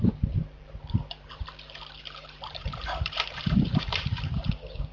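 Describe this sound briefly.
Brown bear cub splashing in a shallow muddy pond: scattered splashes and sloshes.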